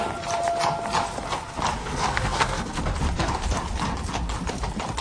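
Horses' hooves clip-clopping on cobblestones in quick, irregular strokes, over the low rumble of a horse-drawn carriage's wheels.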